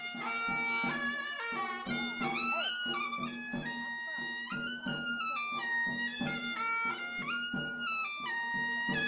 Unnamed Road, Dali Shi, Dali Baizuzizhizhou, Yunnan Sheng, China - xizhouzhen
it is the village gods birthday today. people go for blessing and celebration.
云南省, 中国